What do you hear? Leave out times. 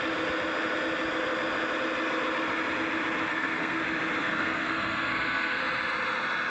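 Gauge 1 model Class 66 diesel locomotive under radio control, its sound system giving a steady diesel engine drone as it pushes a snow plough through drifts.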